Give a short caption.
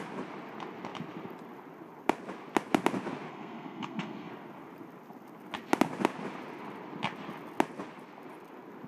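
Aerial fireworks shells bursting.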